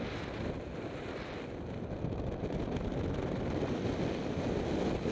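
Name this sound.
wind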